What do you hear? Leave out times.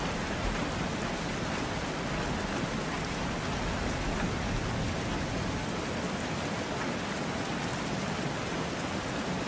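Steady rainfall, an even hiss of many drops.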